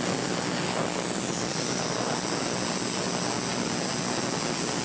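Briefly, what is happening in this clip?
Homemade high-voltage corona motor running: a loud, steady hiss of corona discharge with a low buzz underneath.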